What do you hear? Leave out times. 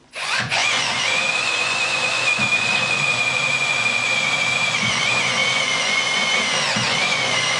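Cordless drill driver turning a stepped cutter through steel plate.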